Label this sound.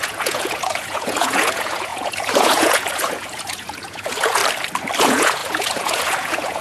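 water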